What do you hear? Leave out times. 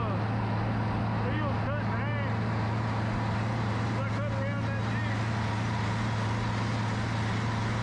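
Disc mower conditioner cutting hay behind a tractor: the spinning cutter discs and conditioning rollers make a loud, steady, noisy din.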